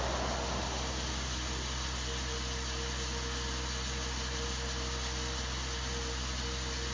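Diesel-powered core drilling rig with a two-speed hydraulic motor running steadily, with a constant hum and a held mid-pitched tone, while its core barrel drills into the asphalt under a water flush.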